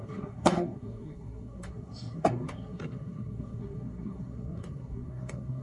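Irregular sharp clicks and taps, about eight in six seconds, from multimeter test probes and fingers on the terminals and wiring of an HVAC unit's control panel, over a steady low hum.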